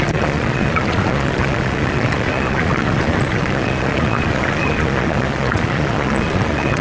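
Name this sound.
fishing reel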